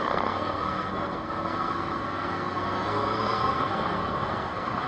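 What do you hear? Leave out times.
Steady rush of wind on the microphone over the running engine of a Honda CBR600 F4i inline-four sportbike at cruising speed.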